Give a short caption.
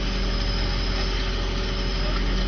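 Fishing boat's engine running steadily, with fish thrashing and splashing in the net hauled up alongside.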